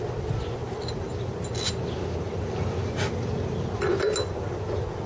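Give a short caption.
Sharp little metal-on-metal clicks and taps as a metal mandrel is worked into the bore of a cast pillow block held in a lathe chuck.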